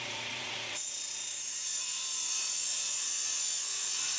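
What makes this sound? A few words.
power saw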